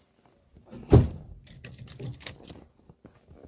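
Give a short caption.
Birch firewood logs thudding down one at a time onto a metal-framed log sled, several separate knocks, with rustling and shuffling in the snow between them.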